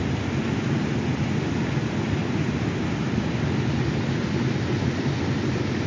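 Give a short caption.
Creek water rushing and splashing down small cascades over layered rock ledges: a steady, unbroken rush of white water.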